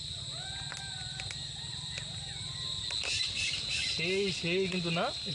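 Golden jackals howling: faint wavering calls at first, then a louder chorus of rising and falling howls from about four seconds in. A steady high insect drone runs underneath.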